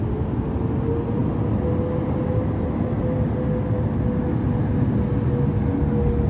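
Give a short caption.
EP09 electric locomotive at the head of an Intercity passenger train, arriving slowly along a station platform and rolling past. Wheel-and-rail rumble under a steady whine that sinks slightly in pitch.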